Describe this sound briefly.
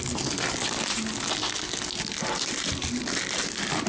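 Plastic shrink wrap being slit with a blade and peeled off a trading card box, crinkling and tearing continuously.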